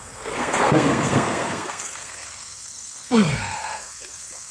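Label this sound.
paddle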